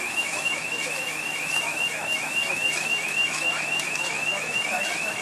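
Reversing alarm of a large mobile crane truck: a fast warbling chirp repeating about five or six times a second, with a faint low engine hum beneath.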